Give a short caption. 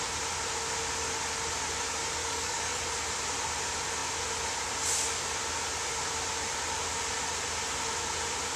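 Steady hum and hiss of idling passenger-train equipment, a steady whine over a low drone.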